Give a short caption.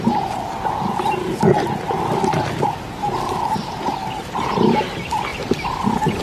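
Lions growling and snarling while feeding at a buffalo carcass.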